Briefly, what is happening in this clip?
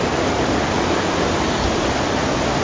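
Steady rushing wind, an even roar with no breaks, from a very windy day.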